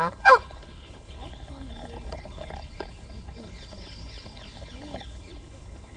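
A short, loud call from domestic fowl right at the start, then faint distant voices over a low steady rumble.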